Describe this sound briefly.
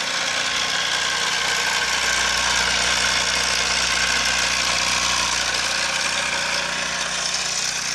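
Small propane-fuelled engine fitted with a GEET fuel processor, idling steadily.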